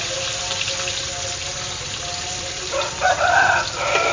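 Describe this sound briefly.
Whole fish frying in hot oil in a wok: a steady sizzle.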